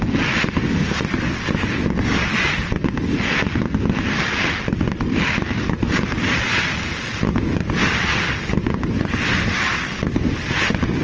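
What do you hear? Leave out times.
Aerial fireworks in a dense, continuous barrage: shells launching and bursting one after another, with many rapid bangs and crackles.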